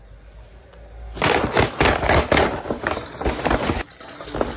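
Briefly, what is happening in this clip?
Brown paper bag crinkling and rustling as it is handled and opened.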